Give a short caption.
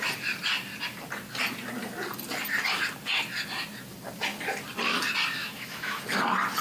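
Pug and shar pei puppies play-fighting, with short, irregular growls throughout.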